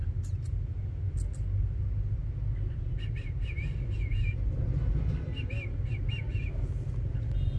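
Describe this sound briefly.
Steady low rumble of background traffic.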